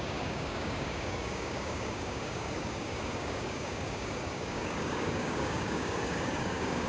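Waterfall and the rushing whitewater below it: a steady rush of falling water, growing a little louder a bit past halfway.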